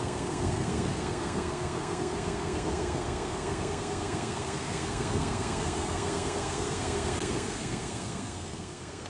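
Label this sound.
ship engine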